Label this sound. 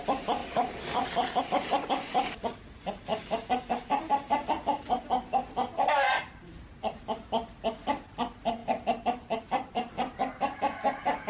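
chicken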